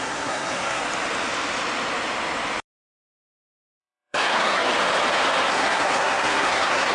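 Steady rushing of white water over the river's rocky falls, loud and even. It is preceded by a quieter steady noise and a dead silence of about a second and a half, and the rushing starts abruptly after the silence.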